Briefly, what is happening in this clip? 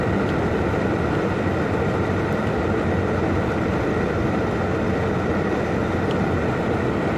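A car's engine and tyres on a snow-covered road, heard from inside the cabin while driving: a steady, even rumble.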